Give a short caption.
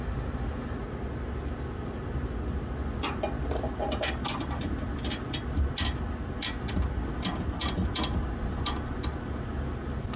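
Scattered light clicks and taps from hand-threading the hitch bolts.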